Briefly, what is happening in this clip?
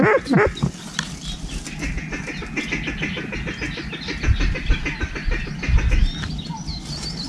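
Duck quacking: a quick run of seven loud quacks, each dropping in pitch, in the pattern of a hen mallard's descending call.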